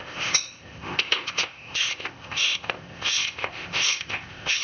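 Ratchet wrench clicking in repeated strokes, one burst of clicks about every half second to second, as a trailing-arm mounting bolt is backed off. A steady low hum sits beneath.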